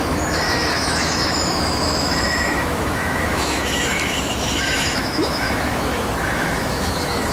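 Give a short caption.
Birds chirping and trilling in short, high, repeated calls, some sweeping down in pitch, over a steady background hiss.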